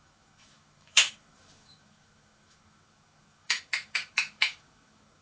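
One sharp click, then a couple of seconds later a quick run of five sharp clicks in under a second.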